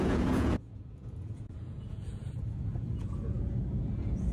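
A loud, even rushing noise in an airport jet bridge that stops abruptly about half a second in. It gives way to the low, steady rumble of an airliner cabin with the aircraft on the ground, building slightly.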